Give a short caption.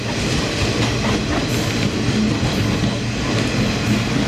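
Diesel train running along the rails, its wheels squealing in thin, high tones now and then.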